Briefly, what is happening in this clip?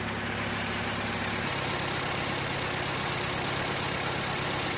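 1955 Farmall Cub tractor's four-cylinder gasoline engine running steadily on its first run after an engine swap.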